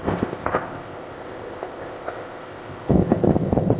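Wind buffeting the camera microphone, starting suddenly about a quarter of a second in. From about three seconds in, a louder, irregular run of knocks and scuffs rises over it.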